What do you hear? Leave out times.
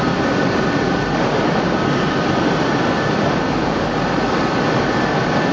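Welding-wire no-twist coiler running as it lays wire down into a carton.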